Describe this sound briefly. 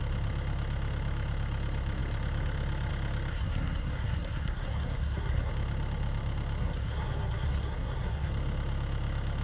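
Tractor engine running steadily at a constant speed, driving an irrigation pump, with a heavy low hum.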